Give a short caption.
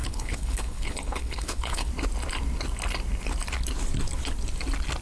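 Close-miked chewing and biting of a fried lemon pepper chicken wing, with many small crunches and mouth clicks.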